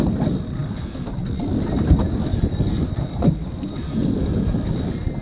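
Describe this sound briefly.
Boat idling along slowly in gear: a steady low rumble of motor, water along the hull and wind buffeting the microphone.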